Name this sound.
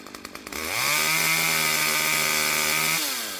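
chainsaw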